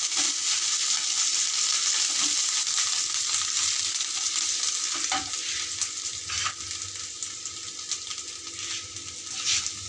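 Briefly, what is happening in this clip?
Chopped garlic sizzling in hot mustard oil in a non-stick frying pan, stirred with a wooden spatula.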